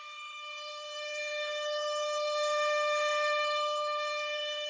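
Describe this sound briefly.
Rotating electromechanical outdoor warning siren sounding a steady, unwavering tone.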